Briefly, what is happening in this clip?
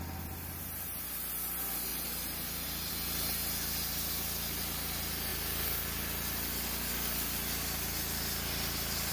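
Wood-Mizer LT35 portable band sawmill cutting through a white oak cant.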